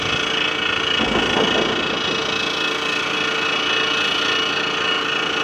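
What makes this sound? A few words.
excavator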